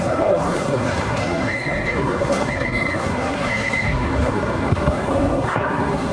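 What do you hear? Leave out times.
Steady hum and bustle of a restaurant kitchen, with background voices and small clinks of utensils.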